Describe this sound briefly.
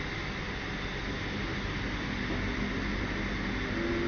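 Reignmac RMM620 four-side moulder running under load as it machines a wooden strip: a steady, even machine noise with a few held tones.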